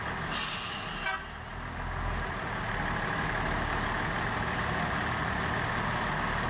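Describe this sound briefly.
Diesel railcar engine idling steadily.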